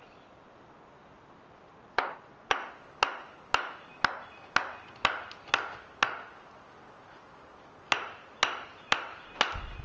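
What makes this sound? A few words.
mallet and hatchet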